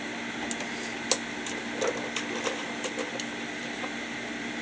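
A few faint, sharp clicks from wire strippers being worked on the chewed end of an electrical wire, over a steady low hum.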